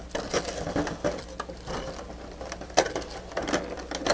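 Small cardboard advent-calendar door being picked and torn open by fingers and a tiny item in clear plastic pulled out: a run of light scratching, clicks and crinkles, with a few sharper clicks near the end.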